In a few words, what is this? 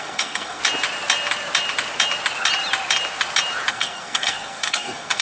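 sprinkler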